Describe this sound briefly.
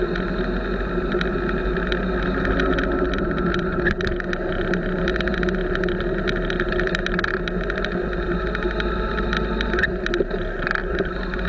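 Motorcycle engine running steadily while the bike cruises, picked up by a camera mounted on the bike. Scattered brief clicks and knocks run through it.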